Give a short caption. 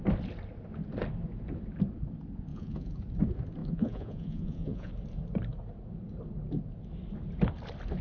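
Small waves lapping and slapping against the fiberglass hull of a bass boat.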